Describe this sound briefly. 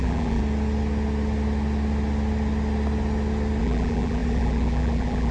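Cessna light aircraft's piston engine and propeller heard from inside the cabin in cruise flight: a loud, steady drone with a constant low hum.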